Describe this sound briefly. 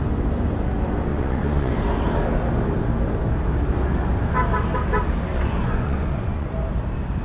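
Steady noise of passing street traffic with a deep rumble of engines and tyres.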